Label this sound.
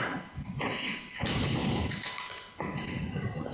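computer mouse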